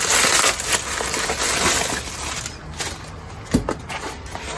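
Plastic courier bag crinkling and rustling as it is torn open by hand, loudest in the first two seconds with a sharp crackle under a second in. Then quieter handling of a small cardboard box, with one dull thump about three-quarters of the way through.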